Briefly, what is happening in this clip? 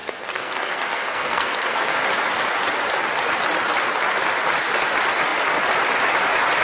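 A large congregation applauding.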